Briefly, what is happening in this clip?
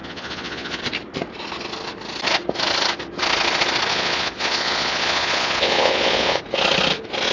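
Sandpaper on a sanding block rubbing down a white foam block.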